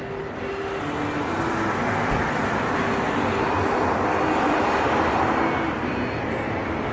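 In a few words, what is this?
vehicle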